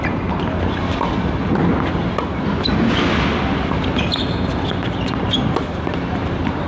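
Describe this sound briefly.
Tennis balls struck with rackets and bouncing on the court: sharp, irregular pops scattered through, over a steady low hum.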